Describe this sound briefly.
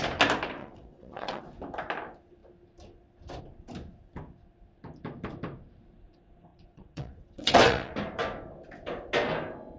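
Foosball table in fast play: irregular sharp knocks and clacks as the ball is struck by the plastic players and rebounds off the table walls, with the rods knocking in their bearings. There are clusters of harder hits.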